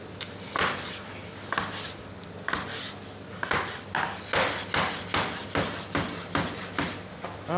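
Large knife chopping through a floured roll of fresh pasta dough onto a wooden board, cutting tagliatelle. At first a few sharp knocks spaced about a second apart, then from about the middle a steady run of about two or three cuts a second.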